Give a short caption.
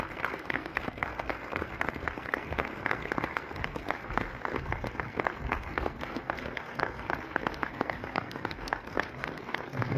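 A cinema audience applauding steadily, a dense sustained clapping from many hands, welcoming guests onto the stage.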